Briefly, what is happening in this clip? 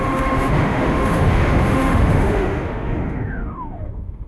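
Electric pusher motor of a Skysurfer RC foam glider, heard from the plane over heavy wind rush.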